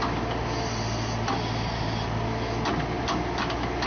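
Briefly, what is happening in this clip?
Bobcat 863 skid steer's diesel engine running steadily under load, powering the hydraulics of a Bobcat 709 backhoe attachment as it digs, with irregular clanks and knocks from the boom and bucket working in the dirt.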